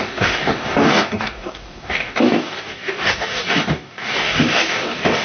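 A cardboard box and a foam packing insert being handled and set down: irregular rustling and scraping with several light knocks.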